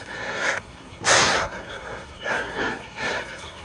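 A man breathing hard, with heavy panting breaths, straining to drag a heavy log splitter by hand up a slight grade over soft ground.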